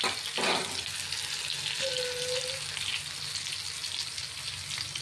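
Rohu fish steaks shallow-frying in oil on a flat tawa: a steady sizzle dotted with small crackles. Two brief sharper sounds about half a second in.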